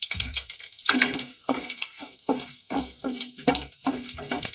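Cumin seeds, bay leaves and dried red chillies sizzling in hot oil in a non-stick kadhai, with irregular crackles and pops, and a spatula stirring them through the oil.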